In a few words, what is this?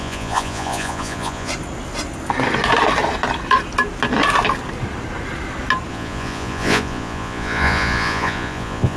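blowpipe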